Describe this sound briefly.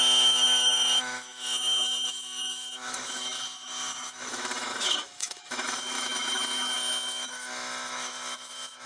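Wood lathe motor running with a steady whine while a bowl gouge cuts a cedar-and-resin bowl blank.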